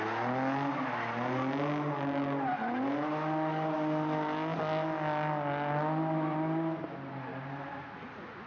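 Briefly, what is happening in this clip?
Nissan 350Z drifting: the engine revs up and down in waves with the throttle over a haze of tyre noise.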